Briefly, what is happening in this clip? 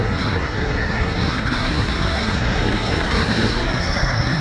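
Rushing wind over the onboard keychain camera's microphone of a Cularis RC glider in gliding flight, steady and loud.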